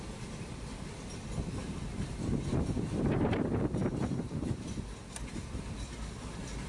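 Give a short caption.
CSX mixed freight train's cars rolling through a grade crossing, heard from inside a stopped car.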